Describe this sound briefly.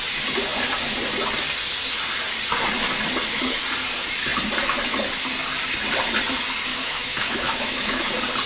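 Bathroom sink tap running full, with irregular splashing as water is scooped to rinse a face after a shaving pass.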